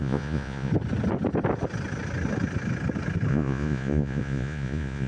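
Wind buffeting the microphone in a fluctuating low rumble, with a faint steady hum behind it.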